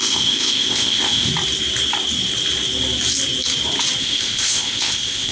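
Small kitchen knife slicing finely through a bunch of elephant foot yam leaf stalks held in the hand: faint, irregular little cuts, about two or three a second, over a steady high-pitched whine.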